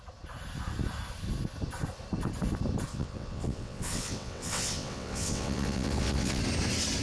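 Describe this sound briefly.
Locomotive-hauled passenger train of České dráhy coaches passing close by. Sharp clicks from the wheels come as it approaches.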